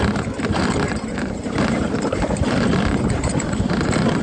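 Dog sled moving along a packed-snow trail: the runners scrape and hiss over the snow with uneven, rhythmic bumps, and a sharp knock near the end.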